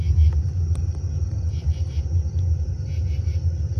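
Crickets chirping in short groups of quick pulses, repeating every second or so, over a steady low rumble, with a couple of faint clicks about a second in.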